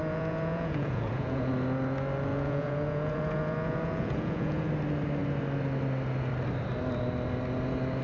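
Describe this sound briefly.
Triumph Speed Triple 1050's three-cylinder engine under way, with its revs climbing and dropping sharply at each upshift several times.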